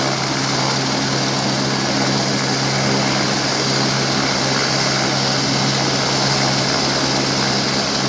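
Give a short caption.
Helicopter turbine and rotor running steadily: an even engine drone with a constant high turbine whine.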